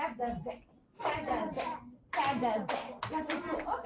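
Children's voices with hand clapping.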